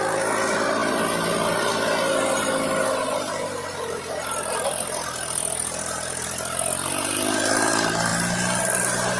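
Mahindra 265 DI tractor's three-cylinder diesel engine running under load, pulling a fully loaded trolley of soil. The revs drop about three and a half seconds in and climb again near the end.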